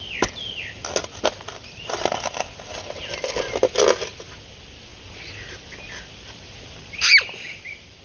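Steel spade digging into yard soil: a run of strokes as the blade chops and scrapes through the dirt, through the first half. Near the end comes a brief high squeal, the loudest sound, with faint bird chirps behind.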